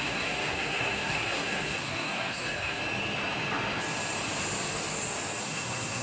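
Homag KL 26 edgebanding machine running, a steady high-pitched whine over a constant mechanical hiss; the upper hiss shifts about three and a half seconds in and again near the end.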